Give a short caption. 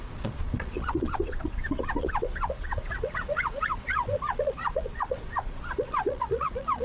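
Fast-forwarded audio of a rag wiping window glass.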